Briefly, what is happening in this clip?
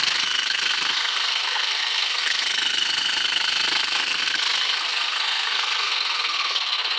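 Corded electric hand-held rotary/demolition hammer running steadily into rock, a dense rattling noise with a high motor whine.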